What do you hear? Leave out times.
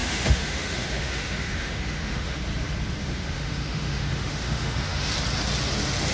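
A car on a wet, slushy street: steady road and tyre noise over a low engine rumble, the hiss swelling and fading several times.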